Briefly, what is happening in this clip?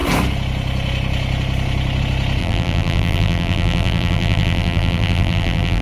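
Kubota BX25D compact tractor's three-cylinder diesel engine running steadily.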